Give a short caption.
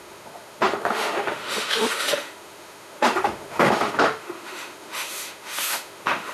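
Hands handling Blu-ray packaging: cardboard and paper sliding and rustling in irregular bursts, broken by sharp clicks and knocks from plastic disc cases.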